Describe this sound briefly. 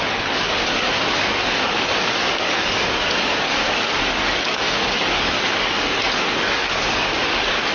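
Rain falling steadily, an even hiss with scattered sharper ticks of single drops.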